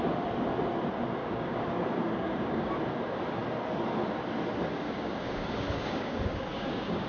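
Kodama Shinkansen bullet train pulling in along the platform, a steady rushing hiss of wheels and air as its cars slide past.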